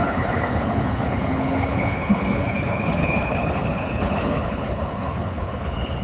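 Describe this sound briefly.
Tram pulling away.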